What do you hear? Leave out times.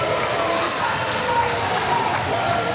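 Basketball being dribbled and bounced on a hardwood gym court, with brief high squeaks of sneakers and indistinct shouts and chatter from players and spectators, echoing in the large hall.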